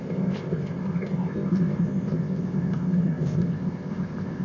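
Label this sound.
toy train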